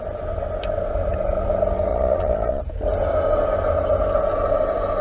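Radio-controlled model submarine's electric drive motor and propeller running, heard underwater as a steady whine over a low rumble. The whine cuts out for a moment about three seconds in, then resumes.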